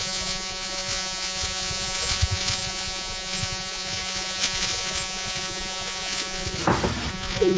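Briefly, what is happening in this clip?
Asparagus sizzling steadily in a hot cast-iron pan as it is turned with metal tongs.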